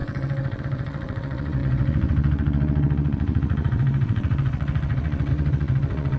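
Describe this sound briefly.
Hand tractor engine running steadily as it drives, with a fast, even chug from its firing strokes.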